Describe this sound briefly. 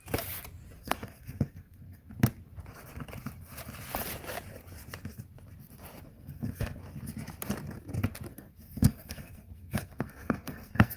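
Cardboard box insert rustling and scraping as a security camera is worked free of its packaging, with scattered knocks and taps.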